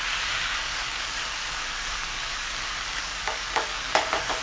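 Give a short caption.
Spring greens sizzling steadily as they wilt in a hot frying pan, with a few sharp taps as they are stirred with a wooden spatula.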